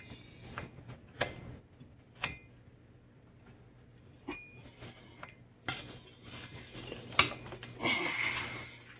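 Hand grease gun being opened up for reloading: scattered metallic clicks and knocks as the barrel and plunger rod are handled, with a short scrape about seven and a half seconds in.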